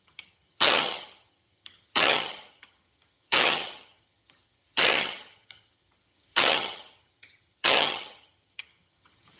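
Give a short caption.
Rock Island Armory Tac Ultra FS HC pistol, a double-stack 1911, firing about eight shots: a quick pair.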